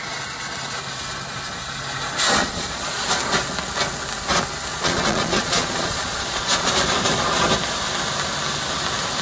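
Fireworks lances and their black-match fuse igniting: a steady hiss of burning composition, broken from about two seconds in by a run of sharp pops and sputters as the lances catch, the first one the loudest.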